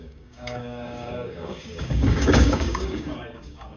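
Handling noise as the camera is moved and the saxophone is picked up: rubbing and knocks, loudest in a heavy bump about two to three seconds in.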